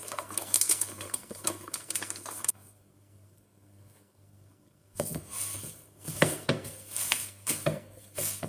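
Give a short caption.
Rubber spatula scraping and knocking against a mixing bowl as it works stiff biscuit dough, in quick irregular clattering strokes.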